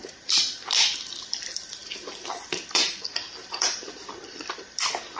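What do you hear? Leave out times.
Close-miked chewing and biting of soup-coated chicken and fish, with many short, sharp wet mouth clicks scattered throughout.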